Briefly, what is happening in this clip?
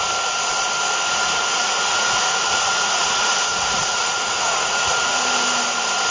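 Model jet turbine engine running on the ground: a steady rushing blast with a thin whine on top.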